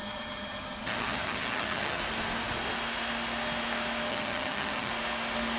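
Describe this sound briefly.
A run of irregular crashing and breaking impacts.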